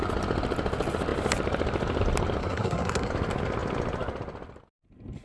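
An engine running with a fast, even pulsing rumble, cutting off abruptly about four and a half seconds in.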